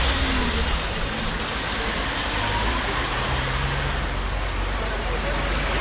Sunday afternoon, recorded from the window of my flat.
Co. Dublin City, Ireland, 18 July 2010, 16:00